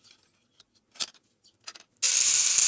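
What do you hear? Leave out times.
A few faint metal clicks and taps.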